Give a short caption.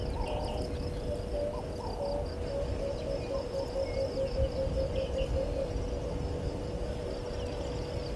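Outdoor bush ambience dominated by insects trilling in a steady, fast-pulsing high buzz over a steady low drone.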